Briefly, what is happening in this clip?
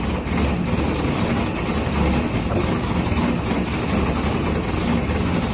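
1998 Corvette C5's LS1 V8 with a big stage 2 camshaft, not yet tuned, running at idle.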